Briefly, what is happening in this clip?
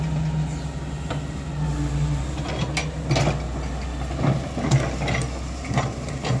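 Hitachi wheeled excavator's diesel engine running under load, with repeated clanks and knocks from the bucket and arm as it digs and dumps soil.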